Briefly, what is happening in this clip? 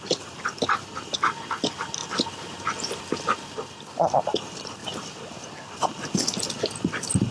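A Labrador retriever making short vocal sounds, among many irregular light clicks and knocks.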